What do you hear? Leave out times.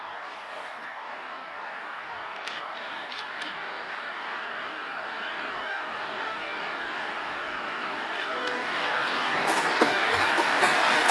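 EU07 electric locomotive passing close at low speed.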